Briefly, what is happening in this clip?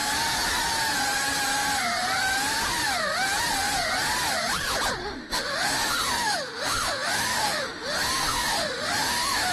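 GEPRC Cinelog 35 cinewhoop quadcopter's motors and ducted propellers whining loudly, the pitch wavering with throttle.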